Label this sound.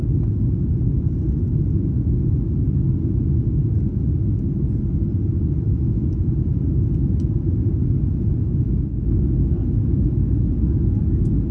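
airliner cabin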